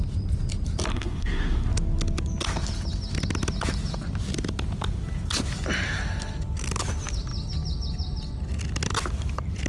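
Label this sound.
knife carving wood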